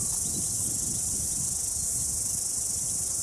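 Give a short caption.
Steady, high-pitched insect chorus that runs without a break, with faint low rumbles underneath.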